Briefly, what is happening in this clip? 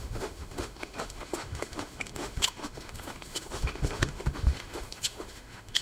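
Close-miked eating sounds: gloved hands pulling and tearing meat from a chili-sauced braised sheep's head, with chewing and many small wet clicks and smacks, and a few dull thumps.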